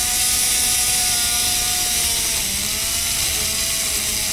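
A vintage model locomotive's small three-pole electric motor running under track power, spinning the truck's wheels while an abrasive cleaning block scrubs the wheel treads. A steady whine with a high scraping hiss, the pitch dipping and wavering about halfway through as the block presses on the wheels.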